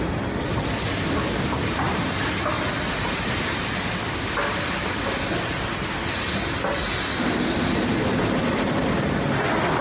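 Roll forming machine running, its steel forming rollers turning as coated steel roofing sheet feeds through: a steady mechanical rumble with a few sharp clicks and knocks. A thin high squeal sounds for about two seconds past the middle, and the rumble grows louder near the end.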